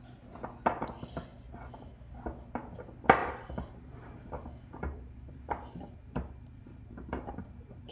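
Hands kneading stiff flour-and-salt clay dough in a glass mixing bowl: faint, irregular taps and knocks of hands and dough against the glass, with a few sharper knocks.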